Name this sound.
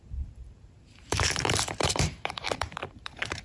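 plastic container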